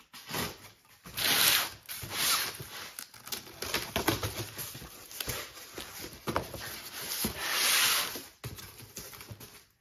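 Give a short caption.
Cardboard shipping box being handled and opened: cardboard scraping and rustling against cardboard.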